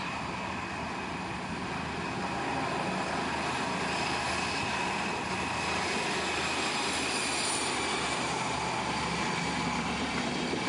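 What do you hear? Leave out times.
Intercity train hauled by two DB class 218 diesel locomotives passing close by, a loud steady rumble of diesel engines and wheels rolling on the rails.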